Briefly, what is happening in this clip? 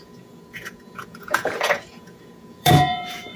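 Eggs cracked one at a time on the rim of a glass mixing bowl.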